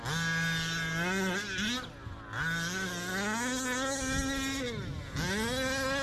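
Losi 5T 1/5-scale RC truck's 45cc OBR two-stroke gasoline engine running hard, revving up and dropping back several times as the throttle is worked, then holding high revs for the last second or so.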